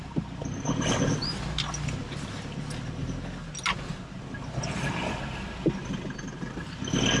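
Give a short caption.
Inside the cab of a Toyota Hilux moving slowly over a rough, rocky dirt track: a low, steady engine and road rumble, broken by many short, sharp knocks and rattles as the vehicle jolts over the stones.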